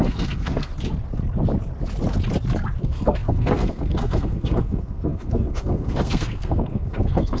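Wind buffeting the microphone, with water splashing and lapping against the hull of a small outrigger boat at sea.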